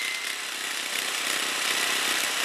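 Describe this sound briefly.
DR walk-behind trimmer's 8.75-horsepower engine running hard, driving a 12-inch Beaver Blade chainsaw disc that chews through privet stems.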